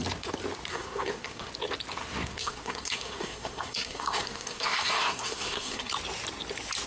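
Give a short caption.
Close-miked eating sounds: a person biting and chewing braised beef knuckle meat off the bone, with irregular sharp crunches and smacks throughout.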